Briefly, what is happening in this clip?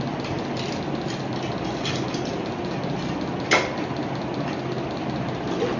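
A large 800x800 mm Kajaria floor tile being handled and fitted by hand.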